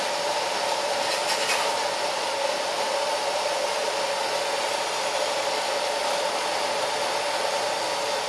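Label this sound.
facial steamer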